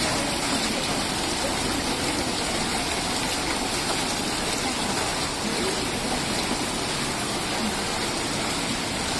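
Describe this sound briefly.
Indoor cascade water feature: water spilling steadily from one pebble-filled curved metal basin to the next, a continuous even splashing.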